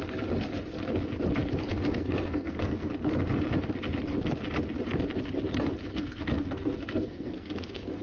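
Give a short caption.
Honda EB6500 generator being wheeled over rough dirt ground.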